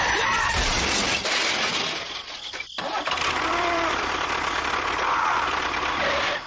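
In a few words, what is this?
tractor engine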